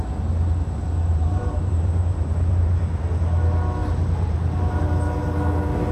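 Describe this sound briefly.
A diesel-hauled freight train of a covered hopper and boxcars rolling past slowly, with a steady low engine hum as the locomotives pull it uphill and the wheels rumbling on the rails.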